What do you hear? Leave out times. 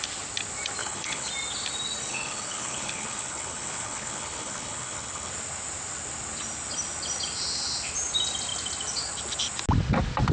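Steady high-pitched insect trill over faint outdoor ambience.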